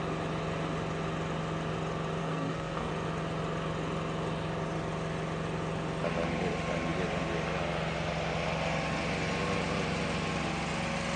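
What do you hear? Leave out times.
An engine running steadily at one even pitch, with a faint hiss of water beneath it.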